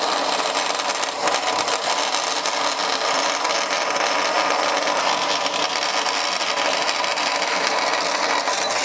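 Vertical band saw running steadily as its blade cuts the rough edges off a Briggs & Stratton engine's metal ignition backing plate.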